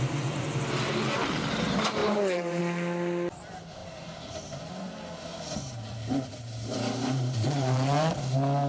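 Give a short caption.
Rally car engines revving hard as the cars race past one after another, the pitch climbing and dropping again and again through gear changes and lifts for corners. The sound breaks off abruptly several times as one car gives way to the next.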